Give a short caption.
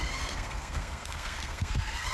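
Adventure Force XT Racer toy RC buggy driving on asphalt: its small electric motor whines, rising and falling in pitch as it speeds up and slows, over the rolling noise of its plastic wheels on the rough surface, with scattered clicks.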